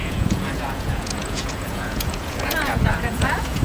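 An Irish setter's paws trotting on a paved sidewalk, a light patter of footfalls, with indistinct voices about three seconds in.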